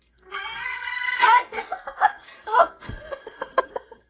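A cat vocalizing while eating a lickable squeeze-tube treat: one drawn-out call about a second long, then a quick run of short, wavering cries, several a second.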